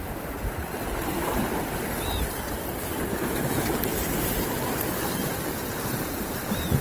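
Wind buffeting the microphone over surf washing on a rocky shore, a steady noise, with two faint short high chirps about two and seven seconds in.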